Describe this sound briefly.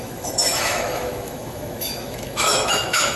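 Ice cubes clinking against a glass: a few light clinks with a glassy ring.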